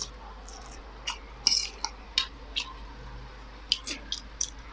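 Close-up mouth sounds of eating noodles: a dozen or so short, wet smacks and slurps at irregular intervals as a forkful is sucked in and chewed.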